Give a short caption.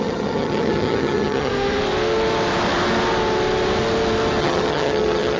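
Quadcopter's four RCX 1804 2400kv brushless motors spinning 5x3 props, whining in flight, recorded close up on the quad itself. Several pitches waver up and down against each other as the throttle and attitude change.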